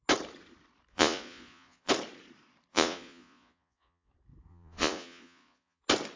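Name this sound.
rifle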